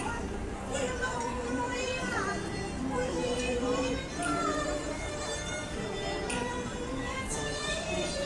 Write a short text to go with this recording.
equipment used: M-Audio MicroTrack II, Mid-Autumn Festival